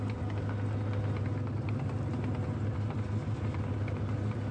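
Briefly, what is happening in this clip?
Rice combine harvester's engine running steadily with a loud low drone and a few steady overtones as the machine travels slowly along a narrow dirt track.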